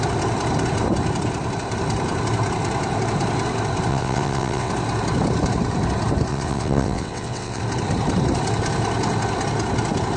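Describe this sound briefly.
Engine of a large vintage steel-wheeled tractor running steadily at a standstill.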